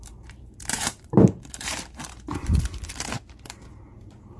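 Foil wrapper of a 2015 Prizm football card pack being torn open, crinkling in irregular bursts for about three seconds, with one sharp crackle in the middle.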